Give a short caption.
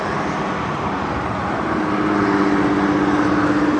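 Road traffic passing close by: a steady rush of tyres and engines.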